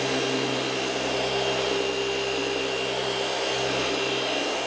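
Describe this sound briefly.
Dynabrade DB8 gear-driven (forced-rotation) dual-action polisher spinning up and running steadily at speed setting 4 while working a heavy-cut polish on car paint.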